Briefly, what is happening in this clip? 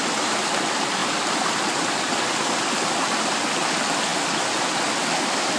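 A shallow, rocky stream running: a steady, even rush of water.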